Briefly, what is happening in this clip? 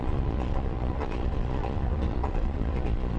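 Interior running sound of a JR KiHa 147 diesel railcar cruising, heard from inside the passenger cabin: a steady rumble of diesel engine and wheels on rail with a faint hum. Scattered clicks of the wheels passing over rail joints.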